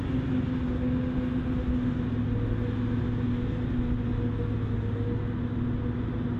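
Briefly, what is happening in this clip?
Krone BiG X 780 self-propelled forage harvester running under load while chopping maize: a loud, steady engine and chopper drone whose pitch shifts slightly a few times.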